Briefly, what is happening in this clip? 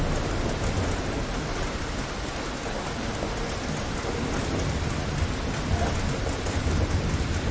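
Steady rain falling.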